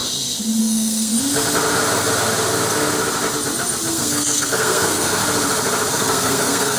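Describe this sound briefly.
Electric overhead crane hoists running under load. The motor hum steps between a few steady pitches as they start and stop.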